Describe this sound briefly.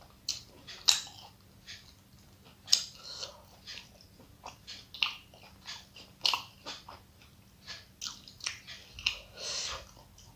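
Close-up eating sounds of someone eating with her fingers: chewing and wet lip-smacking in many short, irregular clicks.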